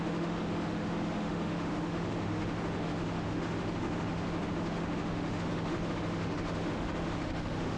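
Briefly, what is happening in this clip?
Model aircraft's motor and propeller droning steadily and loudly right in front of the microphone.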